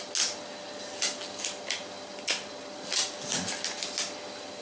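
Light, sharp taps and clicks, about a dozen at uneven intervals, as a sticky dust-absorber sticker is dabbed onto a smartphone's glass screen and pulled off again to pick up dust.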